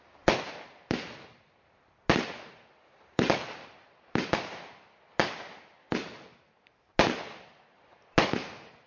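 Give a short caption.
Brightstar 'Wrath of the Gods' single-ignition firework cake firing shot after shot, each sharp bang trailing off in a short fading tail.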